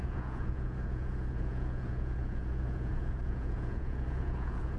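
Kawasaki Versys 1000's inline-four engine running steadily at cruising speed, with wind and road noise over a helmet-mounted microphone.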